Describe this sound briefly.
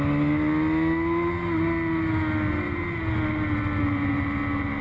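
Sport motorcycle engine heard from onboard at speed, its pitch rising under throttle and falling away through corners.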